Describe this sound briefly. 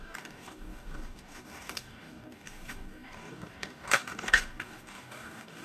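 Cardboard trading-card boxes being handled: scattered clicks and taps as a box is opened and its sealed pack pulled out and set down on the table.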